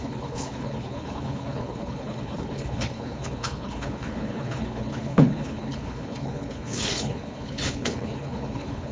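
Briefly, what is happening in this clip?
Metal chopsticks stirring and lifting sauced noodles in a large stainless steel bowl.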